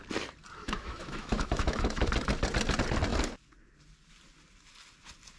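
Mountain bike riding fast over rough ground: dense rattling and clattering with tyre and wind noise, which drops off abruptly about three and a half seconds in to a quieter rustle.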